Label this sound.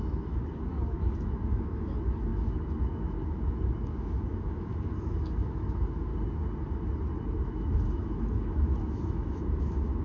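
airliner cabin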